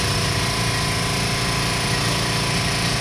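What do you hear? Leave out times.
A small engine or motor running steadily at an even speed, a constant drone with no change in pitch.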